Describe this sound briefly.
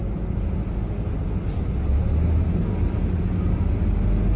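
Scania K230UB city bus running under way.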